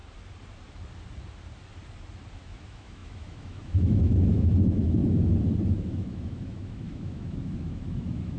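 Steady rain, then about four seconds in a sudden loud clap of thunder that keeps rumbling, fading slowly.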